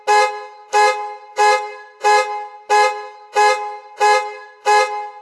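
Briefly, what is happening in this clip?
Car alarm going off.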